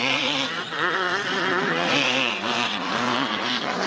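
Several motocross bikes' two-stroke engines revving hard at once, their pitch climbing and dropping rapidly as the riders work the throttle over the jumps.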